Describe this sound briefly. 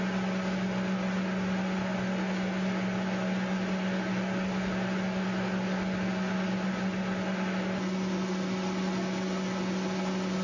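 Steady mechanical hum of puffed-rice processing machinery, one constant low pitch over a noisy background.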